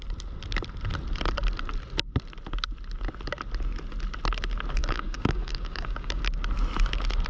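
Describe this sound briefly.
Rain pattering as a dense, uneven patter of drops on the action camera's housing and on the sea surface. Wind rumbles low on the microphone underneath.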